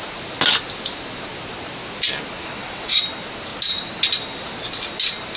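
Aluminium foil over a hookah bowl being punctured with a hole-poking tool: about six short, sharp clicks at irregular intervals, over a faint steady high whine.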